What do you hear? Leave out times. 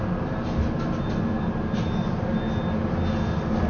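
Tram running along its track.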